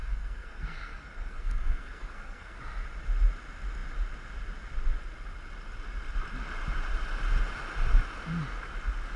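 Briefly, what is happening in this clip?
Small waves washing and splashing over coral rock at the water's edge, rising and falling, with wind buffeting the microphone as a low rumble.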